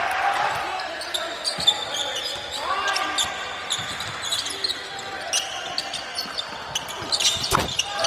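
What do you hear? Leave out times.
Live basketball game sound in a large hall: the ball bouncing on the hardwood court amid voices calling out on and around the court.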